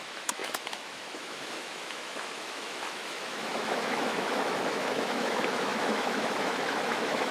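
A rocky mountain stream running over boulders and small cascades: a steady hiss of rushing water that grows louder about halfway through. There are a couple of faint clicks near the start.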